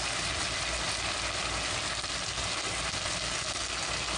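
Chicken pieces and spice masala frying in oil in a pan: a steady sizzle with faint scattered crackles.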